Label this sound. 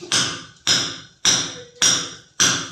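hammer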